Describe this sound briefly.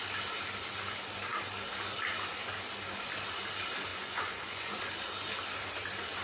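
Chicken frying in hot oil under the lid of a frying pan on a turned-down gas flame.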